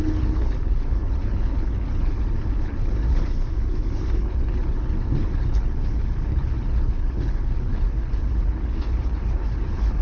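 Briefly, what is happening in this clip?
Mercury Mountaineer SUV driving, heard from inside the cabin as a steady low rumble of engine and road noise.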